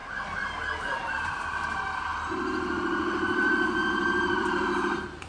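Several emergency-vehicle sirens sounding at once, their tones wavering over one another. A lower, rapidly pulsing siren tone joins about halfway through, and all of it cuts off suddenly shortly before the end.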